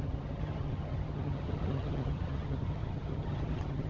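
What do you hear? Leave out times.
Scania R410 truck's diesel engine and road noise while driving, hauling a loaded tanker: a steady low rumble with the engine pitch drifting slightly up and down.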